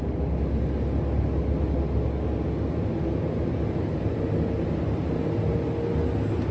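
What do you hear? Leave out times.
Steady whir and low hum from the cooling fans of a powered-up 800-watt-per-channel power amplifier.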